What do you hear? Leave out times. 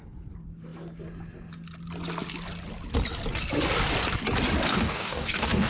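A 21-pound catfish thrashing in a landing net at the water's surface.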